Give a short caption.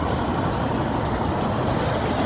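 Steady street traffic: boda boda motorcycles and cars running past on a busy road, blending into one continuous rumble with no single vehicle standing out.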